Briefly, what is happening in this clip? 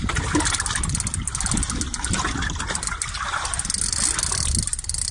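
Wind on the microphone over the low rumble of a small fishing boat at sea, with a hiss that comes and goes and a few faint knocks.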